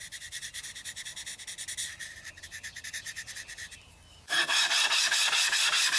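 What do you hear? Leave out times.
Steel parts of a Stanley Bailey No. 4 hand plane being rubbed back and forth on a coarse diamond sharpening plate to flatten and clean them.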